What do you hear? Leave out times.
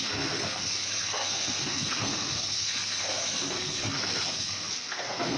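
Automatic tin-box production machine running: a steady mechanical noise with irregular clattering and a low hum underneath.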